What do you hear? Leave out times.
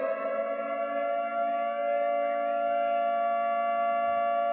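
Air-raid-type siren wailing.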